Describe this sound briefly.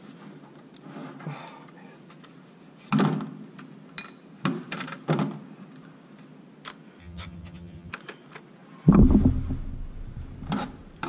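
Scattered clicks and metallic clinks of tools and bolts being handled on a metal workbench as the deck bolts of a Magnuson TVS-2300 supercharger are worked loose with a cordless driver.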